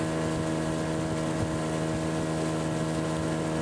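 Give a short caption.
Outboard motor of a small boat running at a steady cruising speed: a constant hum that holds one pitch.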